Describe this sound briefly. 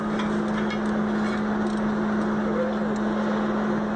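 Steel tyre irons and hand tools knocking and scraping against a steel truck wheel rim, a few sharp knocks at uneven intervals, as a heavy truck tyre's bead is levered onto the rim. A steady machine hum runs underneath throughout.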